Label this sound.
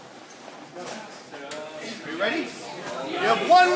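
crowd chatter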